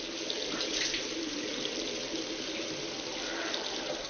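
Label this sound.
water tap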